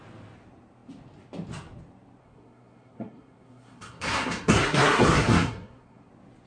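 Countertop being handled down from an overhead ledge: a few light wooden knocks, then a loud scraping clatter for about a second and a half a little past halfway.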